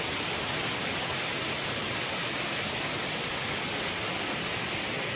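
Water rushing steadily down a rocky stream cascade, a loud, even hiss.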